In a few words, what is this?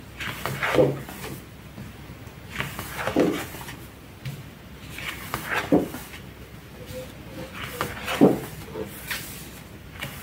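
paper pages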